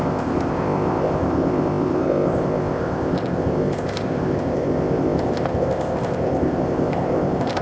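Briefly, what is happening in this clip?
Steady drone of distant motor vehicles, with a faint wavering hum through it and a few light clicks.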